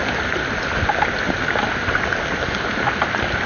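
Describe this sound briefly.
Steady rain pattering on the mangrove, with many small scattered drop ticks over an even hiss.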